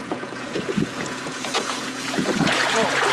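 Water splashing as a fish is scooped into a landing net alongside a boat and the net is lifted. The splashing swells over the last second, with a single sharp knock about one and a half seconds in.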